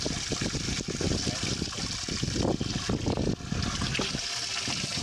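Lake water splashing and lapping against a small fishing boat, over uneven low rumbling and knocking on the microphone.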